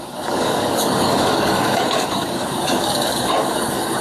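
A heavy truck's diesel engine idles with a steady rough rumble, and a few brief knocks sound over it.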